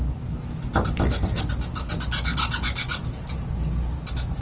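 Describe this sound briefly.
A cloth rubbing back and forth on a black marker board, wiping off neon marker writing.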